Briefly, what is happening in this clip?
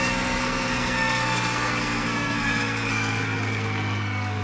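Fiat 1180 DTH tractor's six-cylinder diesel engine running steadily under load, heard from inside the cab while pushing snow with a front-loader V-plow.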